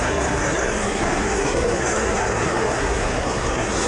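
Steady, even background noise of a large indoor hall, picked up by a phone microphone, with no distinct events.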